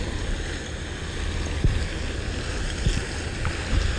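Wind rumbling on the microphone, with a few soft knocks.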